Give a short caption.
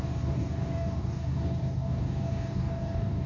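Diesel locomotives of a BNSF coal train passing at close range, their engines running with a steady drone.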